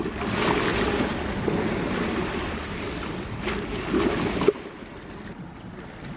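Choppy sea water surging and splashing against stone harbour steps, with swells in the rush. It drops sharply quieter about four and a half seconds in, to a softer wash of water.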